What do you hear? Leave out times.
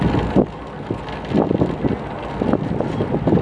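Inside a moving cable car gondola: a steady rumble and wind noise.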